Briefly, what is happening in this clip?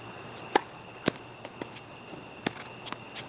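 Tennis ball bouncing and being handled on a hard court between points: irregular sharp knocks.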